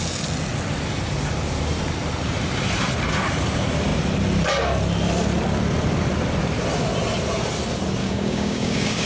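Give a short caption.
Steady road traffic: motorbikes and cars running past on a wet road, a continuous rumble and tyre hiss.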